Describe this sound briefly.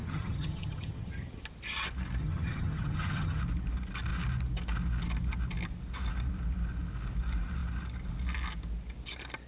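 Steady low wind rumble on the microphone, with scattered scuffs and crunches of boots walking on bare lake ice.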